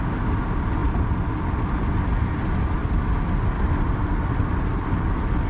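Steady road and wind noise inside a moving car's cabin: a loud, even low rumble with no breaks.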